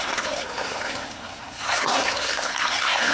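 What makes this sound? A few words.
creek water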